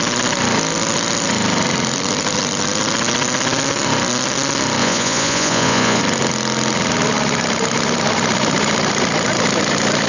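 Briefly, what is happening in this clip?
Panther Pup 2.75 cubic-inch four-cylinder model gasoline engine, with CDI ignition and zoomie-style open headers, running steadily.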